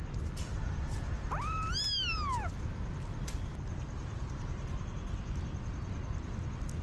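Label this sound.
kitten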